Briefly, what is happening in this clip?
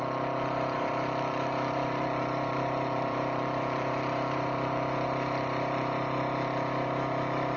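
Oliver 1900 FWA tractor's GM 4-53 supercharged four-cylinder two-stroke diesel running loud and steady under load while pulling a disc harrow.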